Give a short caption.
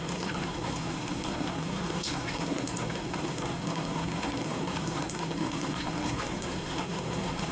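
Thin stream of water running from a bathtub faucet and splashing onto the tub floor.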